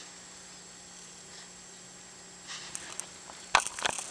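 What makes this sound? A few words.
knocks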